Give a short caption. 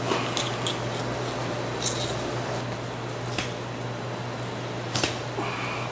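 A butcher's knife cutting and scraping through raw beef rib meat while trimming off cartilage and membrane, giving scattered small clicks and scrapes.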